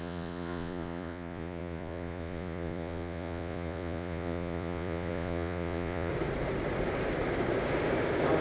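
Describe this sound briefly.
Rotating brushes and water spray of an automatic car wash working over the car, heard from inside the car.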